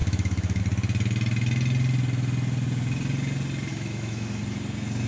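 Passenger train running, heard from inside the coach: a low, fast-pulsing mechanical rumble that swells about a second or two in and then eases slightly.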